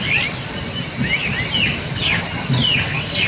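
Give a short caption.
Small birds chirping over and over in short, quick downward-sliding notes.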